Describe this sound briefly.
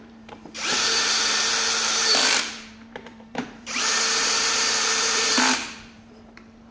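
Cordless drill-driver driving screws into a hoverboard's plastic shell, in about eight short bursts of motor whine. Each burst spins up and winds down, and the last few run longer.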